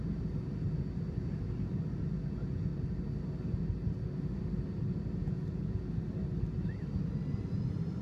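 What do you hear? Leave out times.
Steady, loud cabin rumble of a McDonnell Douglas MD-80 on approach, heard from a window seat over the wing.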